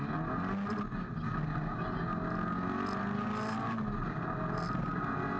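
Fiat Cinquecento Group A rally car's engine heard from inside the cabin, accelerating hard from the stage start: the pitch climbs, drops back at an upshift about a second in, and climbs again. A few short sharp ticks sound now and then.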